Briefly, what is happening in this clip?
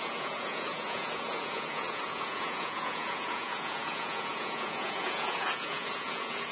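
Vertical band saw cutting old pine planks: a steady, noisy rush of the blade running through the timber, with the saw running continuously.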